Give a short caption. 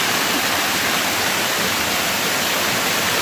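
Small waterfall spilling over rock ledges into a pool.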